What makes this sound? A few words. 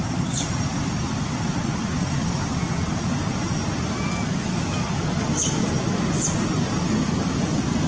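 ambience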